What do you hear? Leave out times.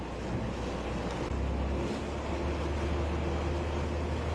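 Boat engine running steadily, a loud low hum under an even rush of noise.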